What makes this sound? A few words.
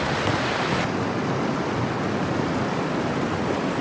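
river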